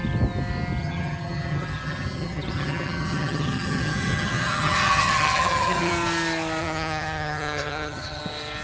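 Two-stroke glow engine (OS Max 46 AX) of a CAP 232 RC aerobatic model running at steady high revs in flight. Its pitch drops about halfway through as the plane flies past.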